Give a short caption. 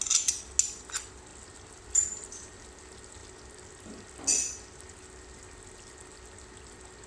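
Onions frying in hot oil.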